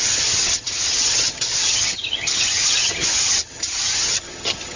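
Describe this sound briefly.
Gravity-feed air spray gun spraying primer onto a motorcycle frame, its hiss starting and stopping in quick short bursts as the trigger is pulled and released.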